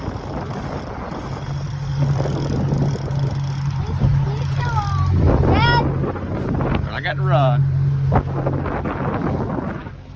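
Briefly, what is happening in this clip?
Motorboat engine running steadily underway, a low hum under wind buffeting the microphone and water rushing past the hull. A voice calls out briefly a few times.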